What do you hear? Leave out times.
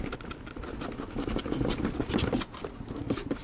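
A cardboard shipping case of hobby boxes being opened and handled.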